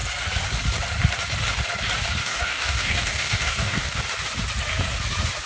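Waxless cross-country skis gliding downhill on a groomed snow track, a steady noisy hiss of the ski bases on the snow, over an uneven low rumble.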